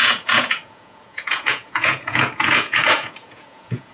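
Small screwdriver turning out the screws of a mini PC's metal drive bracket: a run of short clicks and scrapes, most of them between about one and three and a half seconds in, with a single click near the end.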